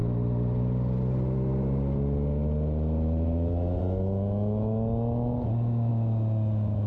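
Yamaha MT-09's three-cylinder engine pulling through a gear, its pitch climbing slowly for about six seconds, then dropping at a gear change and holding steady.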